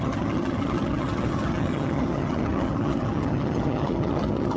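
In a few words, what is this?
diesel locomotive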